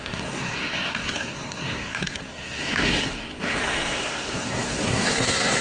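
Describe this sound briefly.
Alpine ski edges carving turns on hard-packed snow.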